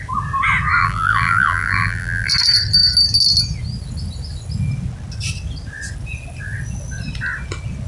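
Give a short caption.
Birds calling: repeated rising trills and a few sharp, high chirps.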